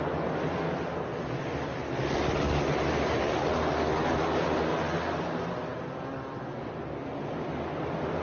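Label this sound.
racing karts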